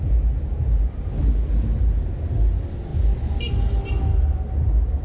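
Steady low rumble of city road traffic on a wet street, heavy buses among it, with a faint hiss over it. Two brief high-pitched squeaks about three and a half and four seconds in.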